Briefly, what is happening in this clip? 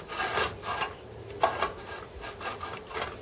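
Hand scraper and file strokes on metal, cleaning out the centre slot of a cast fly cutter body held in a vise.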